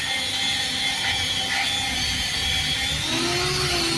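A machine running steadily, a continuous mechanical whirr with a high whine that wavers slightly near the end.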